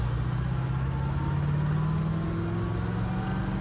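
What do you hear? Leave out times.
1962 Chevrolet Corvette C1's fuel-injected V8 under way, heard from inside the cabin.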